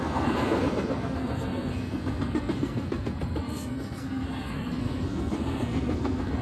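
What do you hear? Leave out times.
Intermodal freight train's double-stack container cars and trailer flatcars rolling past close by.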